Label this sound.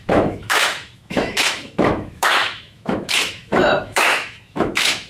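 hand clapping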